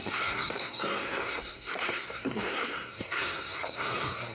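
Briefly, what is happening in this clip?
Insects chirping steadily.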